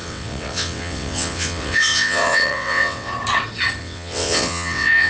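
Metal spoons clinking and scraping against ceramic bowls during a meal, with a sharp ringing tap about one and a half seconds in and another near the end.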